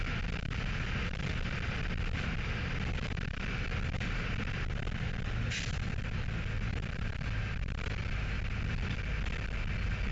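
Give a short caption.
Mercedes-Benz OM904 four-cylinder turbodiesel of a Mercedes-Benz LO-914 minibus, heard from inside the cabin while driving, with a steady low rumble.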